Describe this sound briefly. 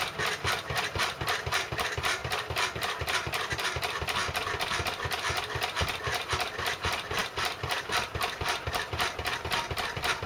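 1929 Lister A single-cylinder stationary engine running on TVO (tractor vaporising oil) at a steady, rapid, even beat. It is driving a belt-driven power hacksaw, which works alongside it.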